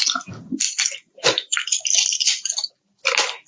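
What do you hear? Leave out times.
Irregular crackling and crunching of a balut's eggshell being cracked and peeled.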